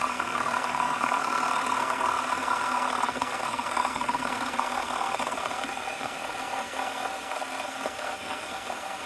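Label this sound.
reciprocating saw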